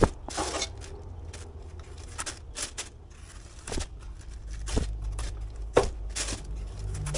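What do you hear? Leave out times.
Green papaya being peeled and shaved with a small orange-handled knife: irregular scraping strokes and sharp clicks of the blade.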